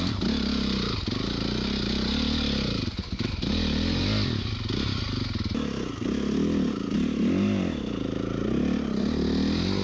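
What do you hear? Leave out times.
Honda CRF450R single-cylinder four-stroke dirt bike engine running under way, its pitch rising and falling over and over as the throttle is worked.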